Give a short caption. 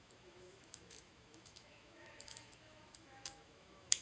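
Light clicks and ticks at irregular intervals.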